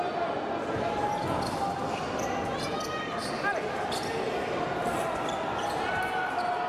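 Fencers' shoes stamping, tapping and squeaking on the fencing strip as they advance and retreat, over a steady murmur of voices in a large hall.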